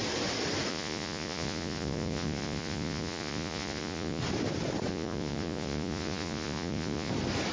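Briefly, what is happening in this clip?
Steady rush of a fast-flowing, shallow muddy river current: a constant even noise with no breaks.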